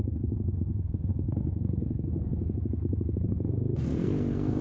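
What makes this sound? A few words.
motorcycle engine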